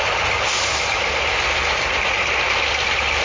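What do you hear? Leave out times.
Freight train rolling past, wagons and diesel locomotives running steadily.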